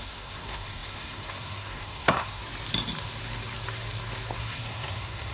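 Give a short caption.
Chopped gai lan (Chinese kale) stems sizzling steadily in hot oil with ginger in the inner pot of a preheated rice cooker.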